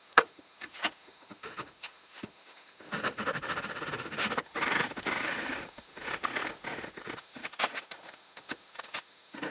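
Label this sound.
hand saw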